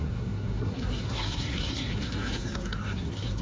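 Soup pouring from a plastic takeout container into an earthenware pot, liquid trickling and splashing for a couple of seconds. A low, steady hum runs underneath.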